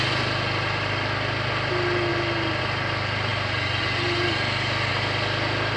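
An engine running steadily at idle, a low even hum with no revving.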